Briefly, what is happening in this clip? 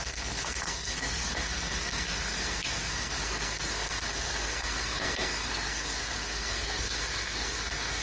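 Sliced onions frying in hot oil in a steel pan: a steady sizzle, with scattered sharp clicks and taps.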